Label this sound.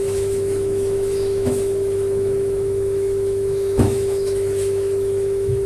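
tone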